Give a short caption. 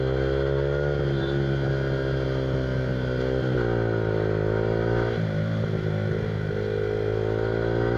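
Yamaha R15 single-cylinder engine with an Akrapovic aftermarket exhaust, heard from on the bike while riding.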